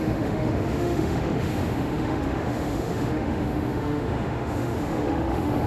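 Steady low rumbling background noise of a shopping mall interior, with no distinct events.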